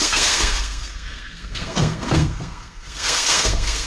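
Large cardboard boxes being shifted and handled: cardboard scraping and rustling, with a couple of dull knocks about two seconds in.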